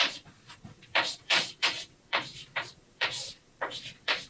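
Chalk writing on a blackboard: a quick, irregular run of short sharp taps and scratches, about two or three a second, as the chalk strikes and drags over the slate.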